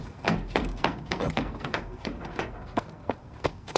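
Footsteps climbing wooden stairs: a quick, irregular run of knocks and scuffs.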